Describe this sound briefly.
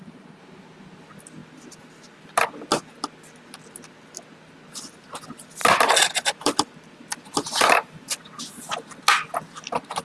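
Hand work on a foam model-aircraft wing while fitting servos and linkages: scattered sharp clicks and taps from small tools and plastic servo parts.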